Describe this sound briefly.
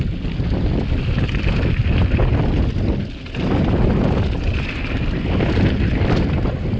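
Wind buffeting an action camera's microphone while a hardtail cross-country mountain bike rolls fast down a rocky gravel trail, with tyres on loose stones and the bike rattling and knocking over the rough ground.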